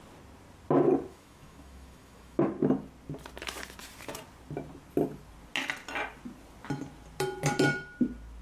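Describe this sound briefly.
Kitchen things being handled and set down on a worktop mat: irregular knocks and clinks of glassware and dishes.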